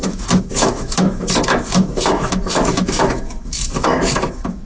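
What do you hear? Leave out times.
Quick clicking and knocking of a hand tool working a stuck fastener on a tractor's sheet-metal side panel.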